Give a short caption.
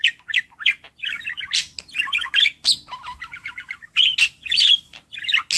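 Budgerigar warbling and chattering: a fast, continuous run of short chirps, clicks and squeaky notes.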